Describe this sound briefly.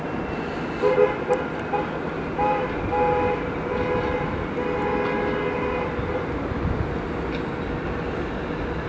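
Staten Island Railway R44 subway train sounding its horn on approach.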